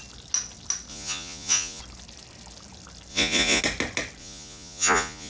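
Metal spoon clinking on dishes while a little butter is scooped and knocked off into a pot of stew: a clink about every half second at first, a quick run of clinks past the middle, and one scrape near the end.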